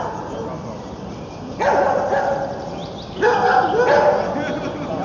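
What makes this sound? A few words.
shouts and barks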